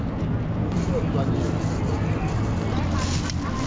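Busy pedestrian street ambience: a steady low hum under a crowd's chatter, with a short crinkle of a plastic bag being handled near the end.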